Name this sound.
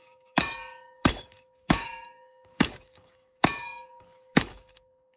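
rifle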